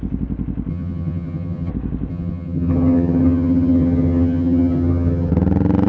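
Motorcycle engine idling with an even pulsing beat, then about two and a half seconds in it picks up and the bike pulls away, the engine note climbing steadily as it accelerates.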